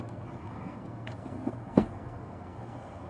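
A Tesla Supercharger connector is plugged into the Model Y's charge port, with one sharp click about one and a half seconds in and a few faint ticks before it, over a low steady hum.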